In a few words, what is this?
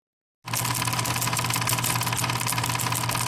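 machine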